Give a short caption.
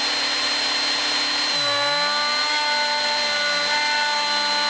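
Home-made CNC router milling wood: the cutter runs with a steady high whine and a rasping cut through the wood. In two long stretches the axis motors add humming tones that rise and fall in pitch as the machine moves.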